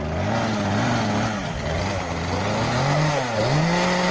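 Chainsaw running as it cuts wood, its engine pitch rising and falling under load.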